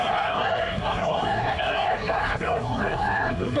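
Several men's voices shouting and calling over one another around a rugby ruck.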